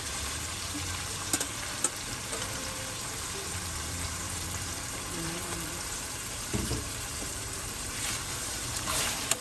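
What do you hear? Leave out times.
Raw chicken pieces sizzling as they fry in hot oil with sautéed garlic and onion in a wok, with a few sharp knocks as pieces drop in and the spatula strikes the pan.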